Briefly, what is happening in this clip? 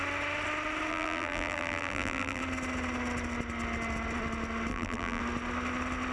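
Motorcycle engine running at road speed, heard from the bike itself over a steady rush of wind.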